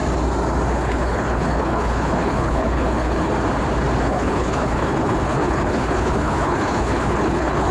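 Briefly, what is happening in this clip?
Airbus A320 cabin noise in flight: a steady rumble of engines and rushing air.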